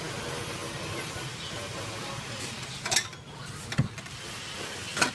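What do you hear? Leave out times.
Street traffic noise, with motorbikes and cars passing under a steady low hum and faint background voices.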